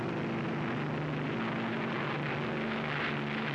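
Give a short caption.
High-powered racing speedboat engines running flat out.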